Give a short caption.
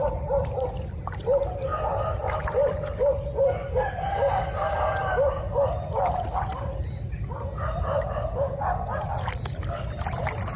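Shallow floodwater splashing and trickling as a hand moves through it, with a few sharp splashes.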